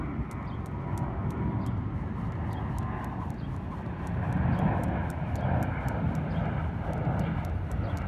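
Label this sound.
jump rope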